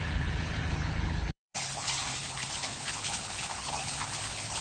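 Steady hiss of heavy rain and floodwater, over a low hum. It cuts out briefly about one and a half seconds in, then comes back as rain with many sharp, close drips.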